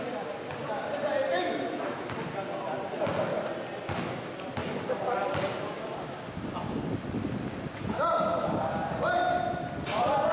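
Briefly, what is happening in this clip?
Basketball bouncing on an indoor court amid players' voices and shouts ringing in a large hall.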